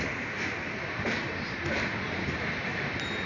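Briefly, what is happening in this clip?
Passenger train running along a station platform, heard from an open coach doorway: a steady rumble and rush of air, broken by irregular sharp knocks from the wheels and running gear.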